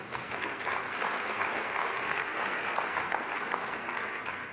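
Audience applauding in a large hall, welcoming a speaker who has just been introduced; the clapping starts at once, holds steady and fades out near the end.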